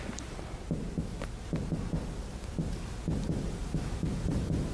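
Marker writing on a whiteboard: a string of faint, short taps and strokes, a few a second, unevenly spaced.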